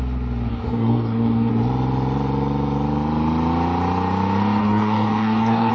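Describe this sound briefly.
1988 Pontiac Fiero Formula's 2.8-litre V6 heard from beside the rear licence plate, revving up and falling off again and again through an autocross run.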